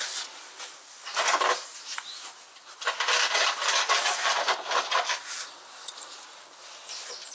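Rustling and light clattering from someone handling things close by. The noise comes in two louder stretches, a short one just before one and a half seconds in and a longer one of about two seconds from three seconds in, with a few sharp ticks.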